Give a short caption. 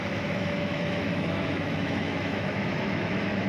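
Heavy diesel machinery running steadily: a constant low engine hum under an even noisy rush.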